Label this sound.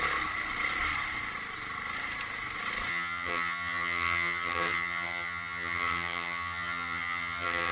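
dirt bike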